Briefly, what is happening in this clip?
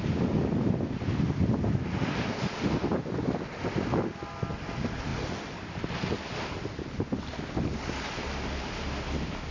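Sea waves breaking and washing up a sandy beach, the surf swelling and easing, with wind buffeting the microphone.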